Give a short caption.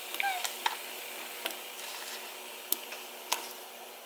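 Chunks of red potato dropped one after another into a pot of boiling water, each landing with a short sharp splash, over the faint steady bubbling of the boil.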